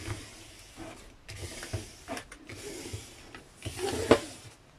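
Plastic scraper and fingertips rubbing and sliding over the clear plastic cover film of a diamond painting canvas, smoothing it down to push trapped air out. A series of uneven scraping strokes, with one sharper, louder scrape about four seconds in.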